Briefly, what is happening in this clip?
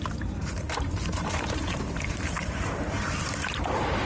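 Soft sand-cement block crumbling in wet hands.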